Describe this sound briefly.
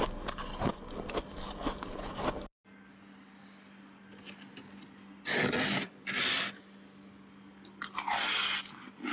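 Thick freezer frost being scraped and crunched.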